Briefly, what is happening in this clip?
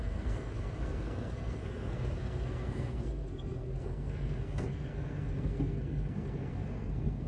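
Steady engine and road noise heard from inside a moving vehicle.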